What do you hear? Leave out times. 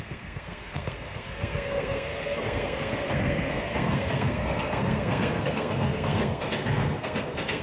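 Sanyo Electric Railway 3000-series local train passing close by, its wheels clattering over the rail joints in a rhythmic clickety-clack.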